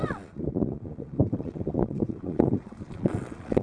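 Wind buffeting the microphone. A child's brief high call, rising and falling, comes just after the start and again near the end.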